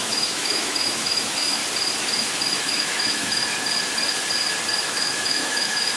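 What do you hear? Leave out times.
Rainforest insect chorus: a steady, rapidly pulsing high-pitched trill like crickets, with a lower insect drone that fades in and out over a soft hiss.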